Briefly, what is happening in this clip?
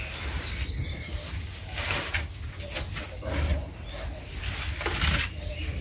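Heavy woollen blanket and reed sleeping mat rustling in short bursts as they are gathered and folded.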